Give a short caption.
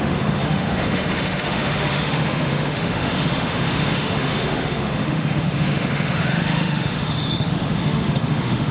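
Motorcycle engines running at low speed, a steady drone, as motorcycles ride slowly through a muddy, waterlogged road.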